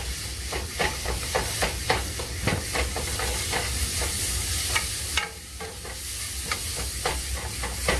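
Wooden spoon scraping and knocking against a metal pot in quick repeated strokes, about two or three a second, as flour is stirred into melted butter to cook a roux for béchamel. A steady sizzle from the butter and flour runs underneath and dips briefly about five and a half seconds in.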